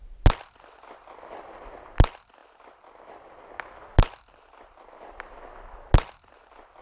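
Four pistol shots from a Ruger LCP II chambered in .380 ACP, fired at an even pace about two seconds apart, each followed by a fading echo.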